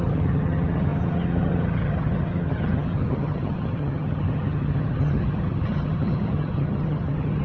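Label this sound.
vehicle engine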